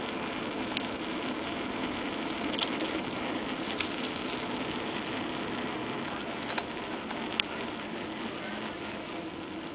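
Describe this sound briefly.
Bicycle rolling along an asphalt path: a steady rush of tyre and wind noise, with the ratchet-like ticking of the freewheel and a few sharp clicks from the bike.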